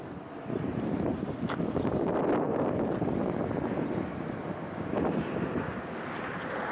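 Outdoor street noise on a phone's microphone. It swells about one and a half seconds in and slowly eases off, with wind and rubbing clicks from the phone moving against clothing.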